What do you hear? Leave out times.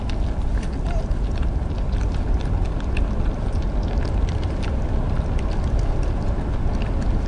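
Badgers and foxes chewing and crunching peanuts and food scraps, heard as many small irregular clicks over a steady low hum.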